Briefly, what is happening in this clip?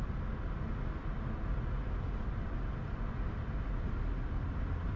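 A car driving along at a steady speed: a constant low road and engine rumble.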